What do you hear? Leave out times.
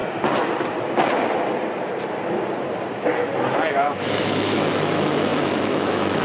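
Busy railway station din: a steady mix of clatter and knocks with indistinct crowd voices.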